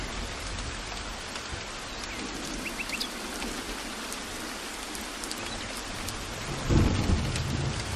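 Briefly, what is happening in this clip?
Heavy rain falling steadily, with thunder.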